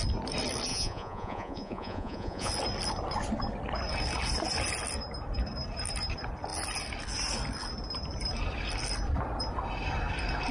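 Spinning reel being cranked to retrieve line, a mechanical whirring in short spurts with pauses between, as the lure is worked back in, with a couple of low handling bumps.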